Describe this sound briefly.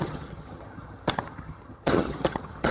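26 mm 20-shot firework cake firing its shots in sequence.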